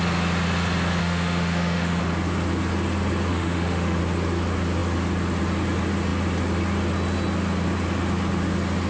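Tigercat 718E wheeled feller buncher's diesel engine running steadily with a constant low drone as the machine drives through deep flood water, its tyres churning up continuous splashing and spray.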